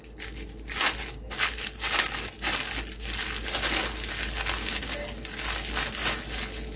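Clear plastic packaging crinkling in irregular crackles as it is handled in the hands.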